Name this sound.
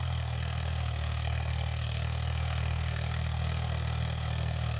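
tractor engine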